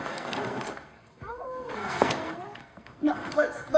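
Toddler's voice vocalizing and babbling in short, high-pitched calls without clear words, after a brief rustling noise in the first second.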